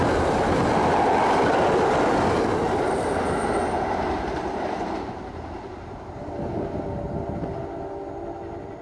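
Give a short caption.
An express diesel-hauled commuter train passes at speed with a loud rush of wheel and rail noise, and its horn sounds briefly.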